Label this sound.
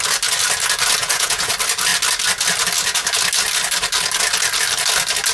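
cocktail shaker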